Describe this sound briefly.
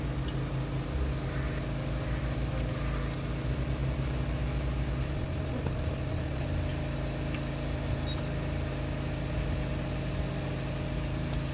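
A small motor running steadily: an even low hum with a faint high whine over it.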